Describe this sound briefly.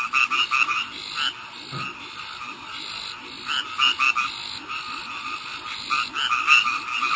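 Night chorus of many frogs and toads croaking together after rain, a dense, continuous mass of short overlapping calls.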